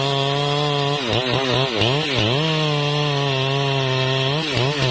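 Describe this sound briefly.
Husqvarna 3120 XP chainsaw's big single-cylinder two-stroke engine at full throttle with the bar cutting into the trunk of a trembesi (rain tree) being felled. The engine note sags and recovers again and again as the chain bites into the wood.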